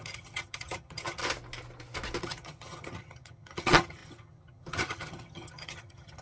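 Plastic clips and the side panel of an HP Envy 5055 printer's casing being pried loose and handled: a run of sharp plastic clicks and knocks, the loudest one about four seconds in.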